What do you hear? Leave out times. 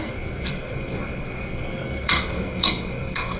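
Steel spoon stirring a wet mix of yogurt and chopped vegetables in a stainless steel bowl, with irregular clinks of spoon against bowl.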